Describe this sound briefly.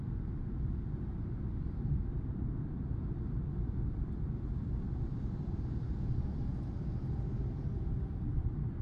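Car cruising on a motorway, heard from inside the cabin.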